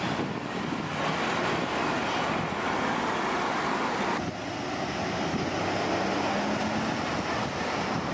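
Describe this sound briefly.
Town-centre road traffic with buses passing and pulling away, the engine noise changing abruptly at several cuts.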